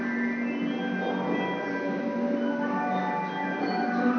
tondatei.de: stadtmuseum lindau mechanische musikinstrumente
museum, musik, unterhaltung
Deutschland, European Union